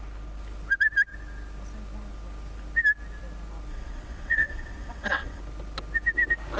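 Short, clear whistled notes: three quick ones about half a second in, single ones a little later, and a short run of notes near the end, with a couple of brief rustles between them.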